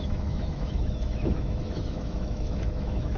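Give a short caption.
Steady low rumble of wind and water around a kayak at sea, with scattered clicks and knocks as a fish is landed and clamped in a lip-grip tool.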